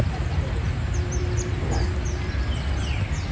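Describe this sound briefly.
Evening outdoor ambience.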